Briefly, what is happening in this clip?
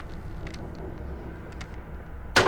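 Low steady rumble with a few faint clicks.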